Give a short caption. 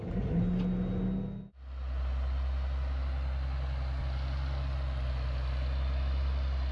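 SAME Laser 150 tractor's diesel engine running steadily.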